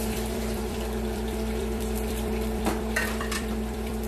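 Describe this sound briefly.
A pot of kare-kare stew simmering on the stove over a steady hum.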